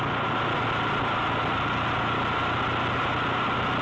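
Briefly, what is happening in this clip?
A motorcycle engine running at road speed under heavy wind rush on the microphone.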